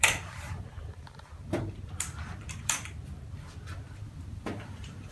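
Aluminium forearm crutches clicking and knocking as a person walks on them, about six sharp, irregularly spaced clicks.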